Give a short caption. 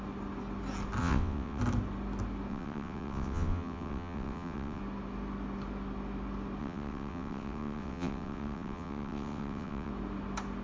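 Overhead projector's cooling fan and motor running with a steady hum.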